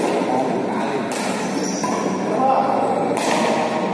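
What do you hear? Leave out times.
People talking throughout, with a few sharp racket hits on a shuttlecock during a doubles badminton rally.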